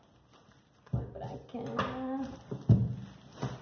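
Grey plastic courier mailer wrapping crinkling and crackling as it is pulled off a cardboard box by hand, with sharp crackles about a second in, at two seconds and near three seconds, the last the loudest. A woman's voice is heard over it after the first second.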